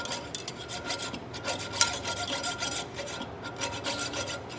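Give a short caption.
Jeweler's saw cutting into a metal rifle-barrel underlug, its fine blade rasping in many quick, short strokes as the pin hole is elongated into a slot.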